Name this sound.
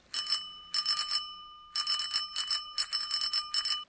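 bicycle bell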